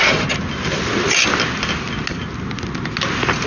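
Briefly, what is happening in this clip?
Wood fire crackling.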